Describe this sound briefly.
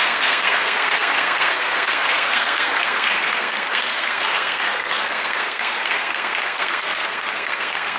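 Audience applauding.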